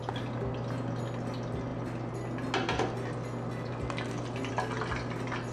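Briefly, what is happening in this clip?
Hot oil bubbling and crackling around pork belly deep-frying in a stainless steel pot.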